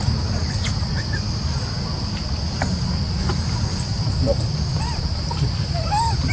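Steady high-pitched drone of insects over a low rumble, with a few faint short chirps near the end.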